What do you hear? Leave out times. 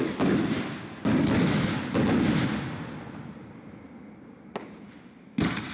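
Aerial fireworks shells bursting overhead.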